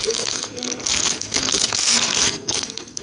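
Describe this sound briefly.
Irregular crinkling and rustling close to the microphone.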